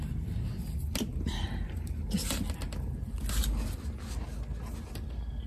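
Close rustling and tearing of fur as a burr is worked out of a cat's tail, with three sharp crackles about a second apart.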